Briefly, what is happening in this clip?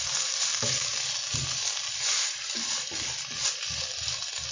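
Shrimp and chopped vegetables sizzling in oil in a pot, with a steady frying hiss, while a wooden spoon stirs them in irregular strokes, scraping and knocking against the pot.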